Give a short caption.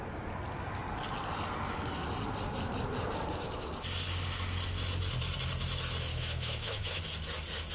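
Garden hose spraying water onto an olive sapling's root ball, washing the soil off the bare roots.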